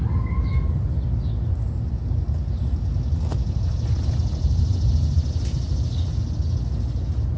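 A few sharp snips of hand pruners cutting back zucchini leaves, over a steady low rumble. A few faint chirps come near the start, and a high hiss lasts several seconds in the middle.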